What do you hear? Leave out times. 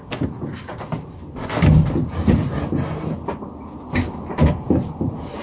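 Cupboard units being manoeuvred into a wooden workshop, bumping and knocking.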